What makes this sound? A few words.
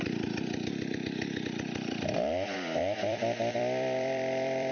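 chainsaw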